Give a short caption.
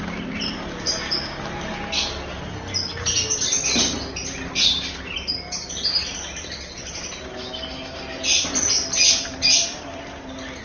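A flock of caged olive-backed sunbirds chirping: many short, sharp, high-pitched calls overlapping.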